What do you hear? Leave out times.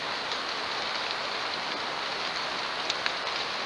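Steady, even hiss with faint scattered ticks, picked up by a trail camera's microphone.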